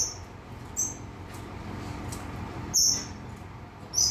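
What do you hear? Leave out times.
Caged songbirds calling.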